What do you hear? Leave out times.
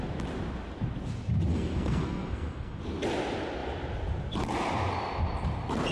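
Squash ball struck hard, smacking off rackets and court walls in a rally.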